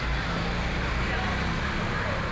Shijian St., Changhua City - street
Students gather at noon meal streets, Binaural recordings, Zoom H4n+ Soundman OKM II
Changhua County, Taiwan